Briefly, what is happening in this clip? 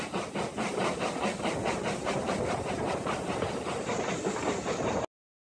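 Steam locomotive exhaust beating quickly and evenly as the train runs, heard from an open carriage window. After a short break, the GWR Manor-class 4-6-0 locomotive 7802 Bradley Manor stands still and hisses steam steadily.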